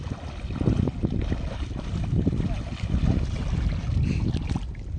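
Wind buffeting the microphone in a low, uneven rumble, over the splashing of feet wading through shallow seawater.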